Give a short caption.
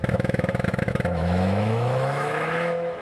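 Renault Clio IV RS's 1.6-litre turbocharged four-cylinder, breathing through an Inoxcar aftermarket intermediate pipe and silencer. It starts with a brief flare of revs and settles to a steady idle.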